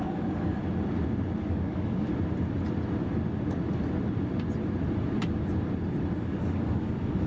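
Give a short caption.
Boeing 767-300 cabin noise on approach: a steady heavy rumble of engines and airflow.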